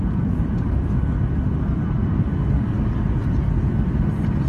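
Steady low rumble inside the passenger cabin of a Boeing 737-800: the CFM56-7B jet engines and airflow running without change.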